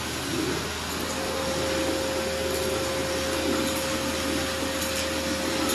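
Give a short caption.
Red-and-black canister vacuum cleaner running steadily.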